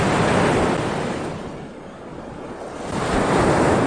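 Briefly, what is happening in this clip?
Recorded ocean surf: waves washing onto a shore in two swells.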